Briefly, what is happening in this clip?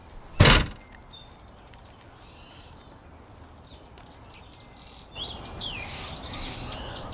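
A man laughing and exclaiming excitedly.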